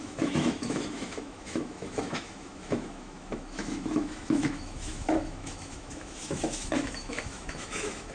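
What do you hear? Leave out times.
Black Labrador puppy playing on a tiled floor, nosing at paper and shoving a plastic bowl about: irregular knocks, scrapes and clicks scattered throughout.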